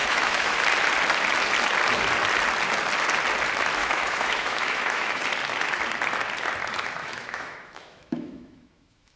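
Audience applauding, dying away about eight seconds in, with a single low thump just as it fades.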